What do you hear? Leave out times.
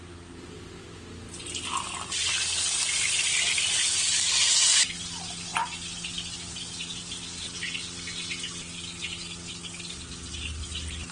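Kitchen cooking noise.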